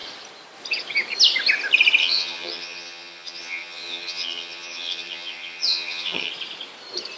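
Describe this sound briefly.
Forest birds calling.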